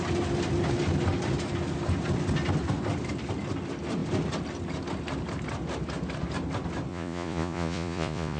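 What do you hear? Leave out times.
McCloskey J40 jaw crusher crushing construction rubble: steady machine noise with a continuous clatter of broken concrete and stone rattling through the feeder and falling onto the conveyor belt.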